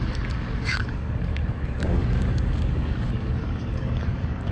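Steady low rumble of highway traffic, with a short knock about two seconds in, after which the rumble grows a little louder.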